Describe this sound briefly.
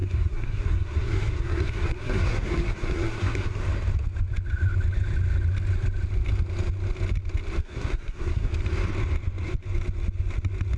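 Honda kart engine at race speed heard from on board the kart, its pitch climbing on the straights and falling away into the corners several times. Heavy wind rumble on the microphone runs underneath.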